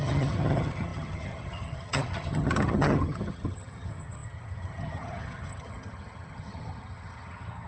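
Recycling garbage truck's engine rumbling as the truck pulls away, with a few clunks and one loud bang about two and a half seconds in; the low rumble then settles and stays steady.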